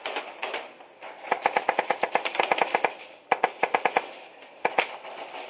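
Airsoft rifles firing rapid full-auto bursts of about ten shots a second: a few shots at the start, then two longer bursts and a single shot near the end, in an indoor arena.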